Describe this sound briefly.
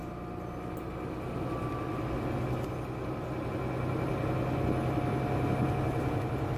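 Mercedes-Benz Citaro single-deck bus under way, heard from inside the passenger saloon: the diesel engine's low drone rises and falls in pitch as the bus accelerates and eases off, over road noise, with a few brief knocks and rattles.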